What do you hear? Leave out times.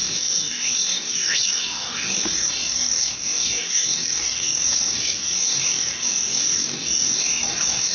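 Birds chirp over a steady high trill.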